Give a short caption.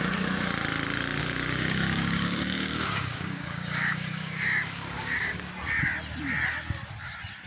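A flock of crows cawing, many at once in a dense, continuous chorus.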